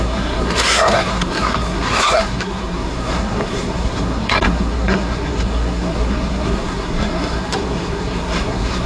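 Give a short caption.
Thin Lexan RC car body being handled in a hobby spray booth, with light plastic rustles and clicks.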